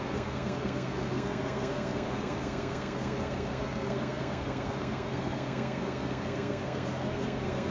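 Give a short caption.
Hands rolling sticky whole-barley bread dough into balls: faint, irregular soft squishing and small clicks, over a steady low hum.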